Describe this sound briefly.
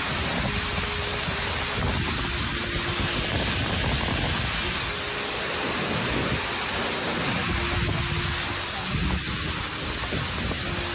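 Waterfall crashing into its plunge pool: a steady rush of falling water.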